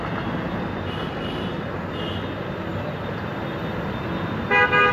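Two short, loud vehicle-horn toots close together about four and a half seconds in, over a steady rushing street noise.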